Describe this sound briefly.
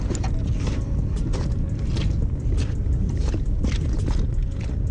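Steady low rumble of wind buffeting the microphone, with scattered light clicks and taps as hands work a spinning reel.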